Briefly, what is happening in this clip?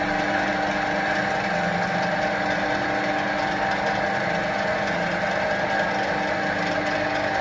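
Metal lathe running, its chuck spinning a threaded brass part.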